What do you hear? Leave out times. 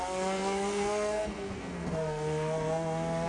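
Race-prepared Mazda MX-5's four-cylinder engine heard from inside the car, revving up through the gears with the pitch dropping back at each upshift.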